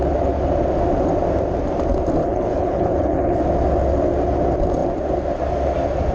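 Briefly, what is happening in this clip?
Wind rumbling on an action camera's microphone during a bicycle ride along a city street, with steady tyre and road noise and traffic passing.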